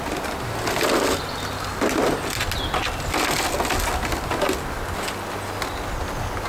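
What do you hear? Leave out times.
Thin plastic seed trays and clear plastic propagator lids being handled, stacked and set down, giving repeated light clatters and crinkles. Birds, among them a pigeon cooing, call in the background.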